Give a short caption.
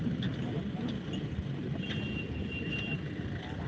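Distant people talking over a steady low rumble, with a few faint clicks and brief high chirps.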